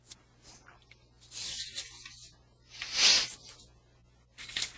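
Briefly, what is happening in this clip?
Three short bursts of rustling noise.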